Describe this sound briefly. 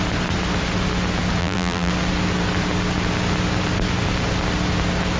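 Steady hiss and low hum of an old optical film soundtrack, with a few sharp clicks.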